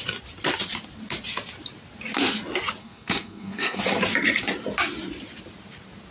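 Handling noise from cardboard tags and a leather card holder being shuffled, picked up and set down: scattered light taps and rustles, the sharpest tap about two seconds in and another about a second later.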